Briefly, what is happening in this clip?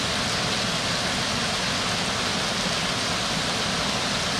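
Thunderstorm rain pouring steadily, an even, unbroken hiss.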